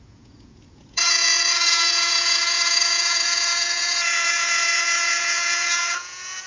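A Dremel high-speed rotary tool cutting a hole in a clear acrylic panel. It starts abruptly about a second in and runs with a steady high-pitched whine for about five seconds, then is switched off and spins down with a falling whine near the end.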